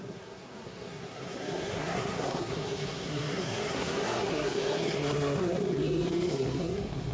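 A motor vehicle passing by. Its engine sound swells to a peak about five and a half seconds in, then fades, and the low rumble drops away sharply near the end.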